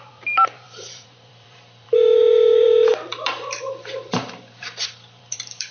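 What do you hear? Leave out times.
Cordless telephone being dialed.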